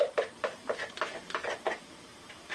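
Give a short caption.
West System epoxy being stirred by hand in a small plastic mixing cup.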